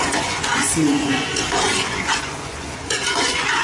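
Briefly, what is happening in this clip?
Metal ladle stirring and scraping around a large metal pot of chicken, yogurt and spice powders, in several bouts, mixing the masala in.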